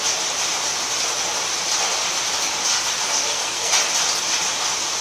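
Heavy rain falling steadily, a continuous even hiss, with a soft knock about three and a half seconds in.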